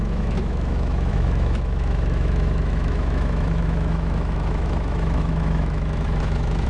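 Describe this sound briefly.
International tractor engine idling steadily.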